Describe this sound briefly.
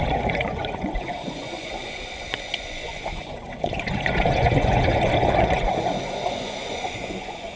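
Scuba diver breathing through a regulator underwater.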